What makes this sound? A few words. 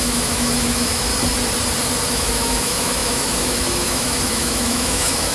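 background hum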